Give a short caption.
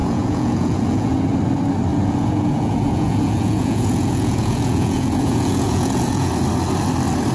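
Small engines of racing karts running laps together: a continuous drone that wavers in pitch and swells slightly a few times as the karts come around.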